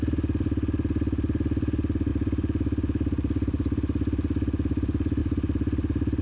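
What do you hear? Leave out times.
Yamaha Raptor 700 quad's single-cylinder four-stroke engine idling steadily while the quad stands still.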